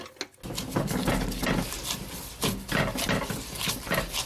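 A plastic-gloved hand kneading soft yeast dough in a stone pot: irregular rustling, squishing and pressing strokes of the glove and dough against the pot, growing louder about half a second in.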